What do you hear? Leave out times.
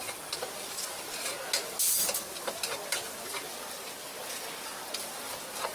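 Rice frying in a wok with a steady sizzle while a spatula stirs it, scraping and knocking against the pan in irregular strokes.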